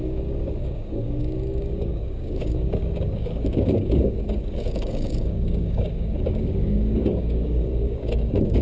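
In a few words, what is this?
car engine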